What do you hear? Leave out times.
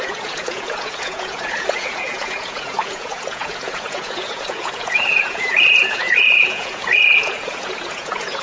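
Nature ambience.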